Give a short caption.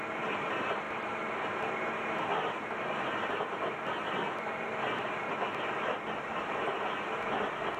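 Tractor-mounted Rotor S low-rpm stump grinder cutting into a tree stump: a steady, dense clatter of wood being chipped, with many irregular knocks, over the running tractor that drives it.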